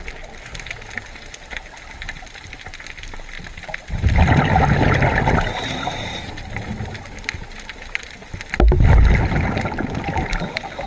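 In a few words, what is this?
scuba bubbles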